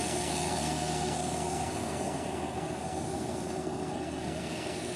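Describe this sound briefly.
Kubota diesel engine of a homemade crawler rotary tiller running steadily under working load while the machine tills a muddy rice field. The running sound is even and smooth.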